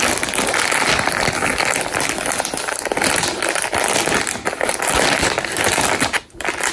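Plastic poly mailer bag crinkling and rustling in irregular bursts as hands pick and tug at its sealed end to open it.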